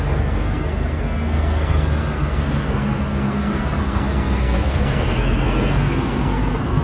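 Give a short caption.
Street traffic, with a motor vehicle's engine running close by under road noise.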